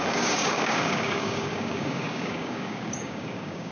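A bicycle passing close by, its tyres rushing on the lane surface and swelling to a peak with a click about a second in, then fading as it rides off.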